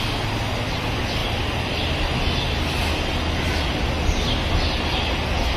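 Steady vehicle noise: a low rumble with an even road hiss.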